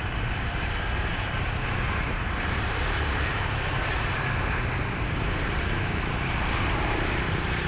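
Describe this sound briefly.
Motorbike engine running steadily while riding at an even speed, mixed with rushing road and wind noise.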